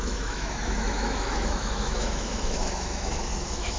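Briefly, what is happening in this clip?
Road traffic going past: a steady rumble of passing vehicles.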